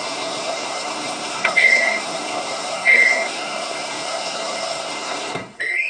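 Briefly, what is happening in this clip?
Samsung WF8804RPA front-loading washing machine in service test mode: a steady hum from the machine.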